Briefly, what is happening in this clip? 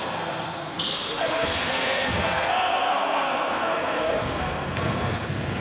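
Live basketball play on a hardwood court: the ball bounces repeatedly, players shout, and short high squeaks come and go, all echoing in a large gym.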